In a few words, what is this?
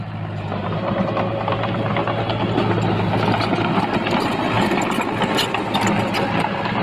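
diesel engine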